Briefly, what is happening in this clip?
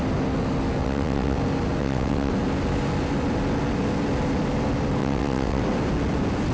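KTM Duke motorcycle cruising at a steady highway speed: loud wind rush over the helmet chin-mounted phone's microphone with a steady, unchanging engine note underneath.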